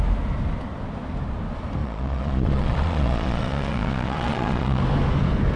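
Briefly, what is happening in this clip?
Outdoor street ambience.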